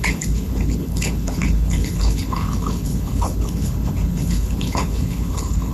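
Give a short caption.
A cat eating wet paté cat food from a bowl: faint, irregular chewing and smacking clicks.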